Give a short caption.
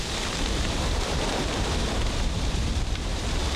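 Forest fire burning in trees and brush: a steady rushing noise of the flames with a heavy low rumble of wind buffeting the microphone, and a few sharp crackles.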